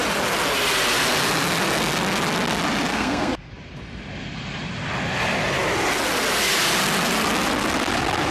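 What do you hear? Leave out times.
B-1B Lancer's four afterburning turbofan engines, loud on a takeoff climb-out, the noise sweeping in pitch as the bomber passes.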